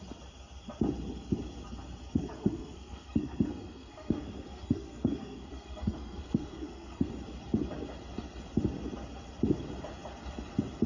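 Distant fireworks booming: a rapid, irregular string of low thumps, one to three a second, starting about half a second in, over a steady low rumble.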